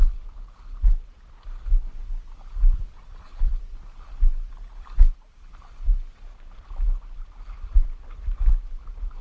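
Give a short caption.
Wading through shallow seawater.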